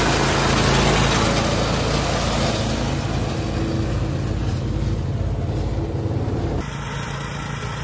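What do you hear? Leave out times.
An ATV and its front-mounted flail mower running steadily, with the mower's own Honda GX340 single-cylinder petrol engine spinning the flail rotor through tall grass.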